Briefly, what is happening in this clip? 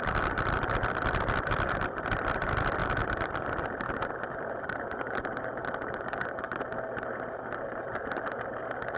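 Vintage tractor engine running steadily as the tractor drives along, heard close up from the driver's seat.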